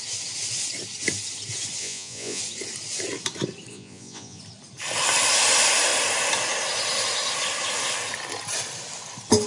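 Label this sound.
pouring water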